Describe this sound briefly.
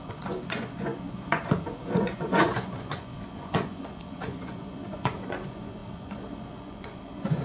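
Plastic K'nex rods and connectors clicking and rattling as they are handled and snapped together, in irregular quiet clicks with a few louder bursts of clattering.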